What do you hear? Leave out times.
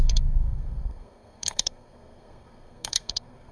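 Computer mouse clicking.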